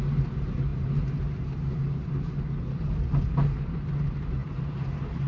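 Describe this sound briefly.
Car driving on the road: a steady low drone of engine and tyre noise with no change in pace.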